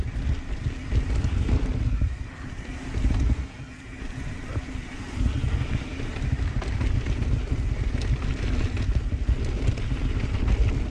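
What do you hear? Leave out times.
Santa Cruz Tallboy mountain bike ridden fast down a dirt singletrack: wind buffeting the camera microphone over tyre and trail noise, an uneven low rumble that rises and falls.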